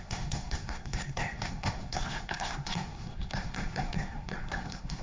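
Fork mashing a banana in a stainless steel bowl: quick, repeated clicks and scrapes of the fork against the metal, several a second, as the fruit is worked until the lumps are gone.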